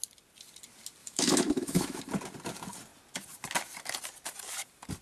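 Carded Hot Wheels cars being handled and pulled from a cardboard shipping case: plastic blister packs and card stock rustling and clacking, thickest about a second in.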